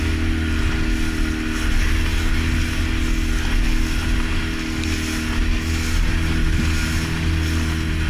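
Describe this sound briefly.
Outboard motor running steadily at speed while an inflatable boat's hull slaps across choppy waves, with wind rushing over the microphone.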